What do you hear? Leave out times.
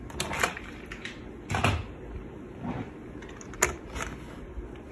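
Handling noise: a few scattered light clicks and knocks as a small die-cast toy truck is set down and moved about on a wooden tabletop.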